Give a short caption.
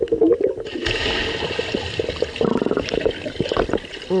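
Muffled underwater pool sound through a submerged camera: a loud gush of bubbling and gurgling as it goes under.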